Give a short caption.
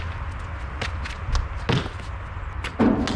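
Parkour landings, hand plants and footfalls on concrete: a series of sharp thuds and slaps.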